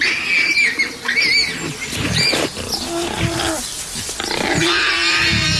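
Lions growling and snarling in several rough bouts, with higher-pitched calls among them.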